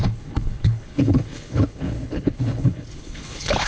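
Muffled low knocks and rumbles from handling, then water splashing in an ice-fishing hole near the end as a small lake trout is released back into it.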